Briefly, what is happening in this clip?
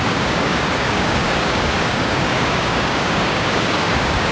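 Sea surf as a steady, even wash of water, with no single wave breaking out above the rest.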